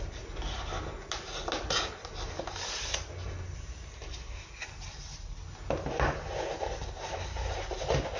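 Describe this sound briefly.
A paperboard knife box being opened by hand: irregular scraping, rustling and sharp clicks as the cardboard and its paper wrapping are handled and the inner box slides out of its sleeve.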